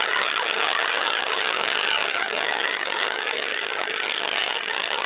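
Studio audience laughing loudly and at length at a joke, many voices together, the laugh easing off near the end. Heard on a narrow-band 1950s radio recording.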